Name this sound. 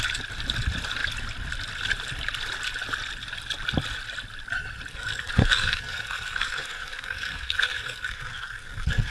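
bicycle in water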